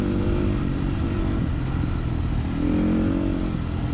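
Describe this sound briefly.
Husqvarna 450 single-cylinder four-stroke motorcycle engine running under way, its revs repeatedly rising and falling as the rider rolls the throttle on and off. Wind noise rumbles on the microphone.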